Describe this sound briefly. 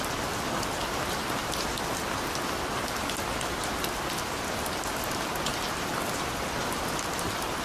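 Steady rain: an even, constant hiss with many small, sharp drop ticks scattered through it.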